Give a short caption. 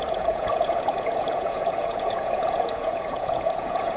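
Steady, muffled rush of flowing stream water heard through a submerged camera.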